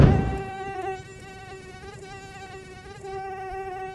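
Mosquito wings buzzing: a steady whine that wavers slightly in pitch. It starts just after a loud, brief rush of noise at the very beginning.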